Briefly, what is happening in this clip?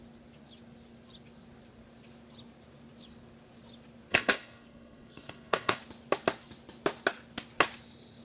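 Paintball markers firing: scattered sharp pops coming in quick runs.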